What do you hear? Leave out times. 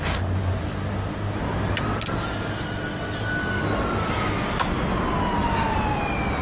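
Police siren wailing.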